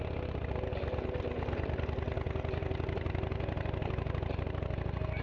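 Motorcycle engine running at a steady low speed as the bike rolls slowly along, its firing pulses even and unchanging.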